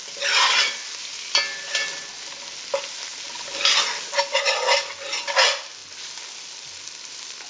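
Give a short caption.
Lobster tail pieces and chopped garlic sizzling in butter in a pot.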